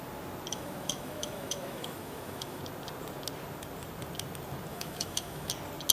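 Pen tip tapping on a smartphone's touchscreen: a run of light, irregular clicks, coming faster toward the end, with one sharper click near the end.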